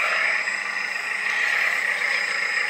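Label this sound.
RC engine sound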